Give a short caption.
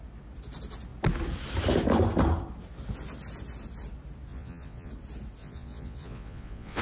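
Rubbing and scraping of nail-stamping tools being wiped and handled on a silicone mat.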